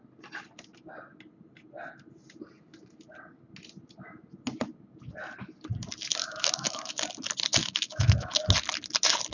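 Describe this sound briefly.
A silver foil trading-card pack being torn open and its wrapper crinkled.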